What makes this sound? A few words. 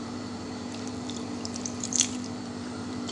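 shrimp bowl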